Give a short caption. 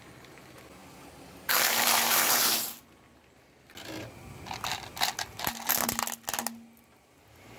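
A car tyre rolling over small objects on asphalt and crushing them: a series of separate crunching and cracking sounds.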